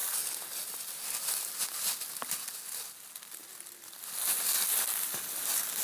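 Footsteps crunching through dry fallen leaves, with twigs and branches brushing and snapping. The crackling grows louder about four and a half seconds in.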